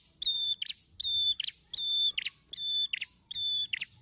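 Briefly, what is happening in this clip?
Caged prenjak singing without pause: a long run of sharp, repeated calls, each sweeping quickly downward.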